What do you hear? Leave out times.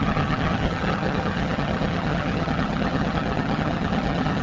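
Sport motorcycle engine started.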